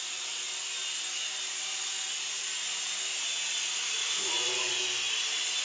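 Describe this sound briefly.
Syma S107 mini coaxial RC helicopter in flight, its small electric motors and rotors giving a steady high whine.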